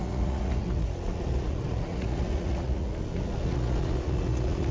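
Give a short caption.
Motorcycle engines running hard at speed, their pitch rising and falling with throttle and gear changes, over a heavy low rumble.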